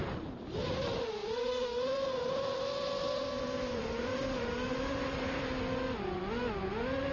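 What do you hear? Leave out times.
The brushless motors and propellers of an FPV racing quadcopter (SuperNova 2205 2300KV motors on a 4S battery) whine loudly, their pitch rising and falling with every throttle change as the quad carves low over the ground.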